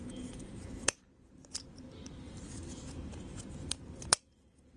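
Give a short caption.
Small plastic and metal RC car parts clicking and knocking as they are handled while a suspension hub is removed: a handful of sharp clicks.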